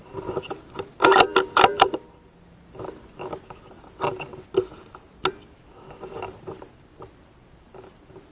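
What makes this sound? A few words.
clicks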